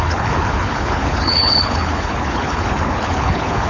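Steady rush of flowing water with a low wind rumble on the microphone. A brief high whistle comes about one and a half seconds in.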